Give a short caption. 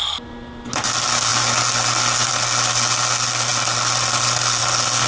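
The last of an angle grinder's whine with two knocks of steel.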